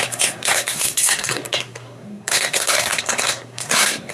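Foil blind-bag packet being cut with scissors and handled, its packaging crackling and rustling in quick strokes, in two spells with a short pause around the middle.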